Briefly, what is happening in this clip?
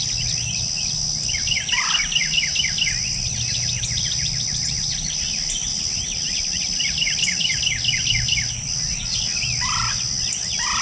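Distant wild turkeys gobbling.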